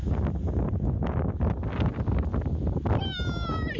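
Wind buffeting the microphone, with a single high squeal near the end lasting under a second and falling slightly in pitch.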